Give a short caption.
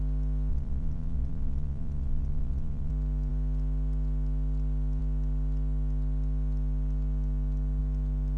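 Hotpoint Aquarius WMA46P washing machine standing with its drum still during the soak and heat stage of a hand wash cycle: a steady electrical hum with faint fine ticking, and no tumbling or water movement.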